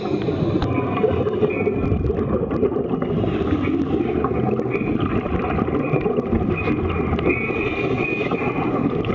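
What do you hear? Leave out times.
Underwater sound in a scuba training pool picked up by a submerged camera: a steady, muffled rushing rumble with bubbling from the divers' regulators.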